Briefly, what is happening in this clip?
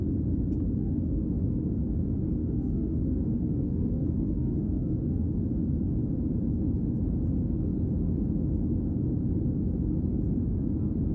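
Steady low rumble inside the cabin of a Boeing 737-800 in flight: the CFM56-7B engines and the airflow over the fuselage, heard from a window seat beside the wing.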